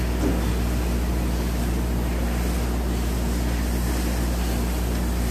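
A steady low mechanical hum over a constant noise bed, with no distinct knocks or clicks standing out.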